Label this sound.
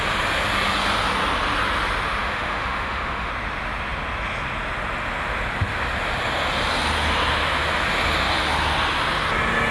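traffic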